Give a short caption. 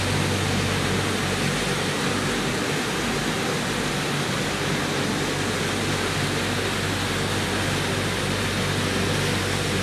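Steady machinery din of a circuit-board recycling plant: an even rushing noise over a constant low hum, unchanging throughout.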